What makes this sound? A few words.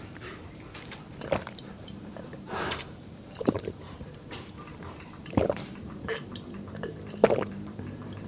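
drinking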